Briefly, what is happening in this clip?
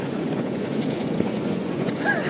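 Roller skate wheels rolling over rough, cracked asphalt: a steady rolling noise.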